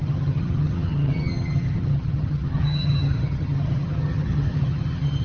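Loud, steady low rumble of outdoor background noise, with a few faint short high chirps now and then.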